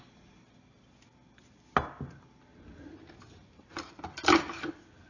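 Cookware and utensils being handled on a kitchen counter: one sharp knock about two seconds in, then a cluster of clattering knocks between four and five seconds in.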